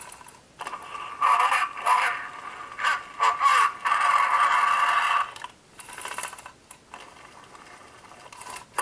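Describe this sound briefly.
A vintage talking G.I. Joe Action Marine's pull-string voice box playing a recorded phrase through the small speaker in its chest.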